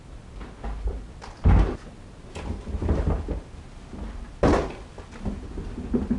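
A rubber wellington boot stamping on a floor. There are two heavy thuds about three seconds apart, the first the loudest, with lighter thumps and scuffs between them.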